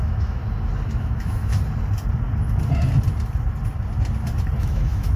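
Steady low rumble of a regional train running, heard from inside the carriage, with a few faint clicks.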